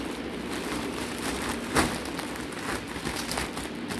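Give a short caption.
Clear plastic packing bag crinkling and crackling as a folded saree is pushed into it and pressed flat.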